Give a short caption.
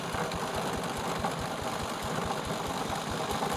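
An electric drill on the flywheel nut spins a Briggs & Stratton 3.5 HP lawn mower engine for a cold start. The drill motor whines over a fast, even chugging from the engine turning over.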